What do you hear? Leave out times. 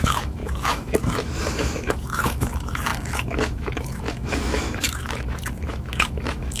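Close-miked biting and chewing of cheese-sauce-covered fried chicken wings.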